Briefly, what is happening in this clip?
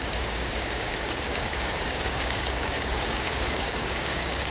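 Heavy rain falling steadily through woodland, a constant hiss with scattered louder drops ticking.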